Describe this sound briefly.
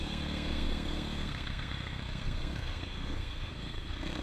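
An engine running steadily with its speed shifting now and then, with rattling and a few sharp knocks over it.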